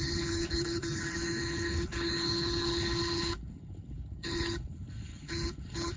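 Homemade backpack electrofishing rig buzzing as current is switched through the poles into the ditch water. The buzz holds steadily for about four seconds, then comes in three short bursts as the switch is pressed on and off.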